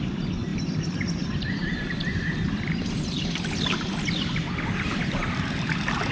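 Steady rush of flowing river water. Small birds call over it with short high notes, then a few quick falling whistles about two and a half to three and a half seconds in.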